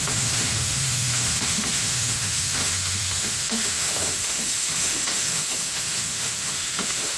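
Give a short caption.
Oil sizzling steadily in a frying pan of sautéing crabs, squash and yardlong beans, stirred with a wooden spatula, with scattered clicks of the spatula against the pan.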